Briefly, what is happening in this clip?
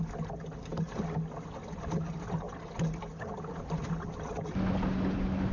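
Water rushing and splashing past the hull of a small sailing dinghy under way, with wind buffeting the microphone.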